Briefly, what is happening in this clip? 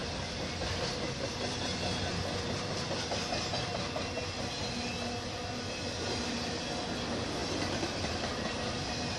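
Norfolk Southern freight train rolling past at close range.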